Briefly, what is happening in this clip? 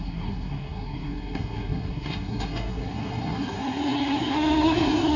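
Iveco garbage truck's diesel engine running as the truck approaches slowly.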